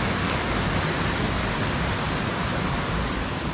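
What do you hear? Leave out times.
Steady rushing roar of Hardraw Force waterfall, a dense hiss with no breaks.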